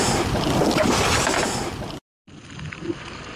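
A hooked tarpon thrashing and splashing at the water's surface beside the boat, with wind on the microphone. The sound drops out abruptly about two seconds in, then returns quieter with more splashing and water noise.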